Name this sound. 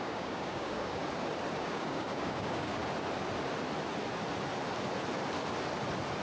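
ambient noise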